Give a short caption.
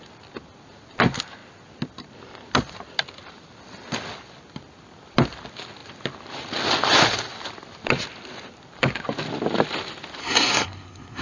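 A blade chopping into wood: about twenty sharp single blows at uneven intervals, with pauses and some rustling between them.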